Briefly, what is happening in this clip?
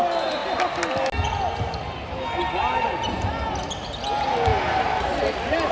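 Basketball game play heard from the stands: sneakers squeaking in short chirps on the hardwood court and the ball bouncing, over a steady murmur of crowd voices in a large arena.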